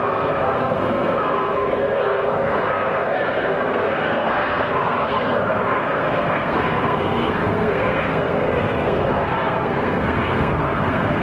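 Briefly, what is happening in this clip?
Jet airliner engines running at takeoff power on the runway: a steady, loud rush of engine noise.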